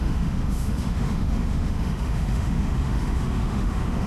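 Steady low rumble of a car driving along a road, engine, tyre and wind noise heard from inside the moving car.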